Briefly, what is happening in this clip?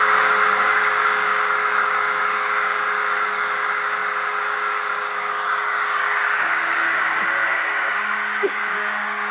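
Kress router spindle on a homemade CNC machine running with a steady high whine as its bit engraves plexiglass, while the stepper motors whine in shifting pitches as the axes move.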